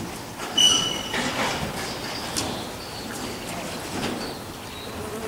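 Horse walking on arena sand: faint, soft hoofbeats, with a short high-pitched chirp about half a second in.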